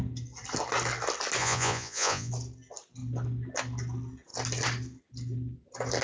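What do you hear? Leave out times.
Crinkling and rustling of trading-card foil packs and box packaging as a hockey card box is opened and its packs are pulled out and stacked.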